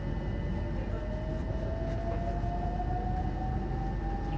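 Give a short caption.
Electric commuter train heard from inside the carriage: a steady rumble with a constant motor hum.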